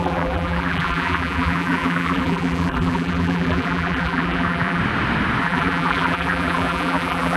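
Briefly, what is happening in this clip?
Road traffic on a city street: cars and vans driving past, a steady rush of engine and tyre noise.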